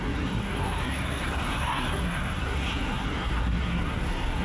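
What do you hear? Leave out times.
Road traffic at night: a steady low rumble of car and bus engines and tyres passing on the road beside the pavement.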